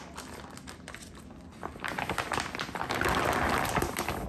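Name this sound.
plastic wrap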